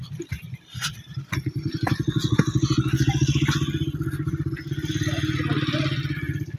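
A motor engine running with a fast, even pulse. It swells about one and a half seconds in, holds steady, and fades near the end.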